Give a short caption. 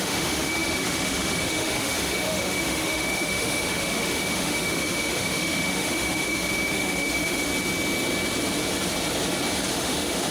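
Jet airliner's turbine running steadily.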